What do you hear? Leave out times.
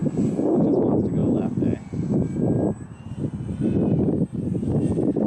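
Gusty wind buffeting the microphone, with the propeller whine of a small electric RC model plane in flight.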